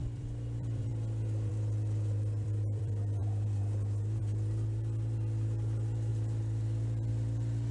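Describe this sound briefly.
ATV engine and wind buffeting while riding along a road.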